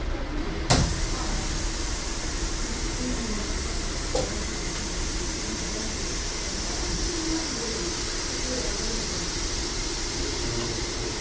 Hortus Botanicus, Leiden.
Hisses and drops of the moisturising system in the Hortus Leiden.
Zoom H2 recorder with SP-TFB-2 binaural microphones.
30 July 2011, 15:25